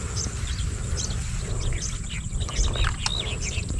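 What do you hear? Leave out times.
Birds chirping outdoors: many short, high, arched chirps repeating through the stretch, over a steady low rumble and a faint thin high tone.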